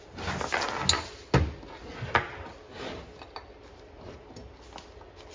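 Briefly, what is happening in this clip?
Hand-operated grommet press punching holes in a vinyl banner: rustling as the banner is moved into place.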